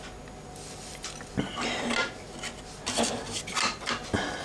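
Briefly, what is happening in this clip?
Hands fitting a 3D-printed plastic disc, a metal pin and plywood parts together, making scattered sharp clicks and taps with rubbing and rustling in between.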